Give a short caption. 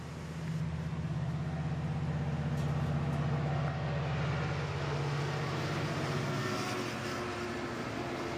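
Diesel-hauled passenger trains passing.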